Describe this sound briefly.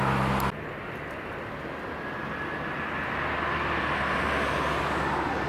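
Airliner jet engines.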